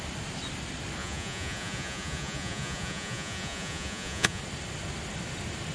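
A sand wedge striking a golf ball on a short pitch shot: one sharp click late on, over a steady low background rumble.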